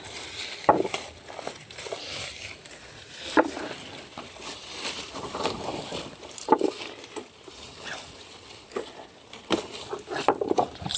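Rustling of aronia bushes with irregular short knocks and clicks as the berry clusters are picked by hand.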